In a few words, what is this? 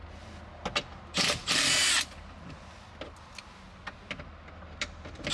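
cordless drill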